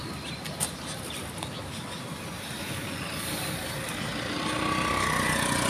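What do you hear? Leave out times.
A motor vehicle driving past on the road, over steady traffic noise.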